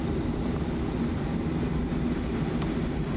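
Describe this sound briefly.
Boeing 737-300's CFM56 jet engines running at taxi power, heard inside the passenger cabin as a steady rumble with a low drone.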